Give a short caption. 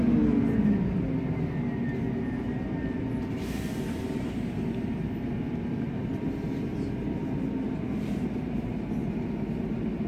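Turbocharged MAN E2876 CNG engine of a MAN Lion's City bus, heard from inside the cabin. The engine note rises and falls several times as the bus pulls through traffic.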